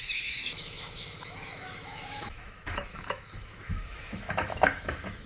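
Dense, high-pitched chirring of swiftlet calls over a garden, ending abruptly about halfway through. After that come a few scattered soft clicks and knocks.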